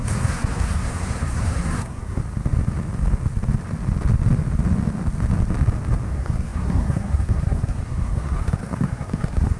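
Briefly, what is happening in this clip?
Cessna 152's engine and airflow heard from inside the cabin, with heavy wind rumble on the microphone.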